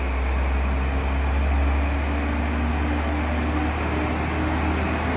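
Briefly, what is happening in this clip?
A DB Class 628 diesel multiple unit pulls away.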